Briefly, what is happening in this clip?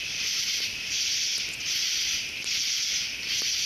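Insect chorus.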